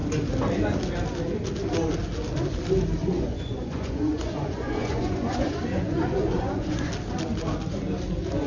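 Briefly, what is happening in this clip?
Rapid plastic clicking and clacking of a 7x7 speed cube being turned in the hands, over background voices talking.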